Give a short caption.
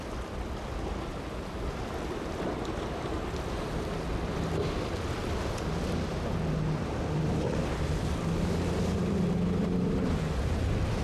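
Outboard-powered motorboats running through choppy water.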